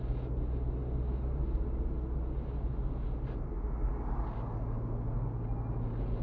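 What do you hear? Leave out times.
Car interior while driving: a steady low drone of engine and tyres on the road, heard from inside the cabin.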